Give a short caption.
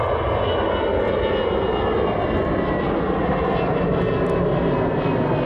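Airbus A319 jet airliner taking off and climbing out at takeoff thrust.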